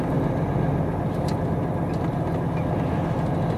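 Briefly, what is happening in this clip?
Volvo FH truck's diesel engine running steadily while driving, heard from inside the cab, with a few brief knocks from the cab or load.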